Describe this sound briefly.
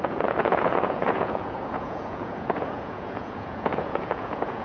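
Fireworks display: aerial shells bursting one after another with bangs and crackle.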